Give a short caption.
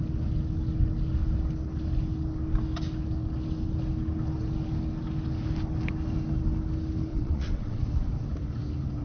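Steady low hum of a boat motor under wind rumbling on the microphone.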